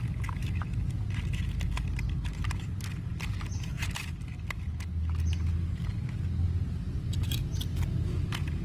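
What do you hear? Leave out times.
Small plastic clicks and taps from handling a toy RC rock crawler, opening its battery compartment and plugging in its battery, over a steady low rumble.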